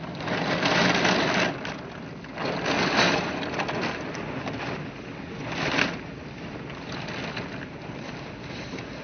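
Storm wind blowing in gusts, with three surges: about half a second in, about two and a half seconds in, and a shorter one about five and a half seconds in.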